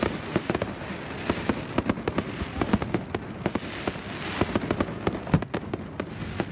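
Fireworks and firecrackers going off: dozens of sharp cracks and bangs in quick, irregular succession over a continuous noisy background.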